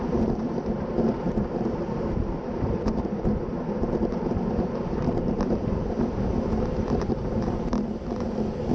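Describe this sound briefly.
Steady wind rush on the microphone of a camera riding on a road bike at about 20 mph in a racing pack, mixed with the hiss of bicycle tyres on asphalt.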